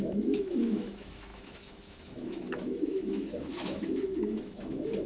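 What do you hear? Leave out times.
Domestic tumbler pigeons cooing in low, warbling phrases.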